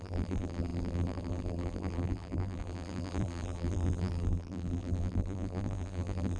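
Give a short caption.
Steady rumbling wind noise on an action camera's microphone, mixed with the rush of breaking surf around a paddleboard riding a wave.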